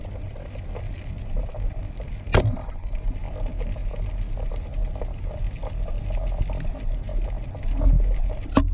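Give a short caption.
Muffled underwater noise during a freedive: a steady low rumble of moving water.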